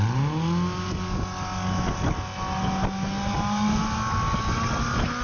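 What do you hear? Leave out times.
2008 Yamaha Apex 150 hp four-cylinder four-stroke engine driving a four-blade 70-inch propeller through a Skytrax gearbox, run up from idle to full throttle on a static thrust test.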